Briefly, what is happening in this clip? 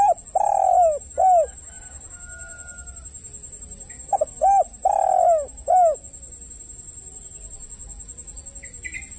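Spotted dove (tekukur) cooing.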